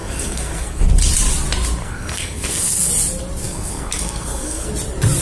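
Paper pattern pieces rustling and sliding on fabric as hands press and smooth them flat, with a soft bump about a second in.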